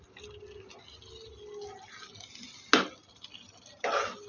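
A steel spoon stirring soaked basmati rice and whole masoor lentils in wet masala inside an aluminium pressure cooker, making soft, wet scraping. About three seconds in, the spoon strikes the cooker with one sharp clink, and a short scrape follows about a second later.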